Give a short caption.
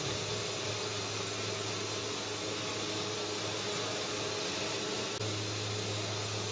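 Steady drone of a 5-axis CNC router's spindle milling wood.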